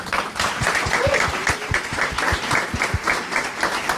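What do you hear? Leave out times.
Applause in a small hall.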